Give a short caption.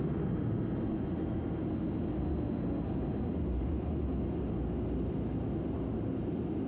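MBTA Silver Line articulated bus heard from inside the cabin while driving: a steady low engine and road rumble.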